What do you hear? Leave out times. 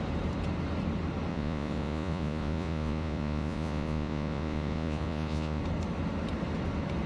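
Steady drone of an airliner cabin in flight, with a few faint crinkles from a plastic snack wrapper being handled.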